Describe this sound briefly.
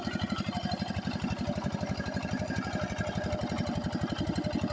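Yanmar two-wheel hand tractor's single-cylinder diesel engine running steadily under load as it pulls a moldboard plough through wet paddy mud.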